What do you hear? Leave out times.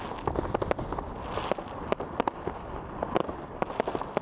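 Fireworks salvos going off all across the city: a continuous barrage of overlapping bangs and crackles, near and far.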